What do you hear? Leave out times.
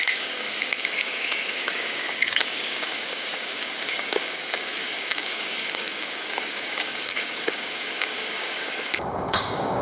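A wooden mallet beating on the back of a small Gränsfors axe driven into a thick birch log, in two runs of quick, sharp, ringing blows.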